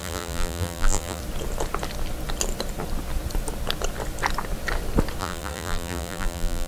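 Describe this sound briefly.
Close-miked biting and chewing of chewy, gelatinous spicy braised ox trotter, with many sharp mouth clicks and smacks.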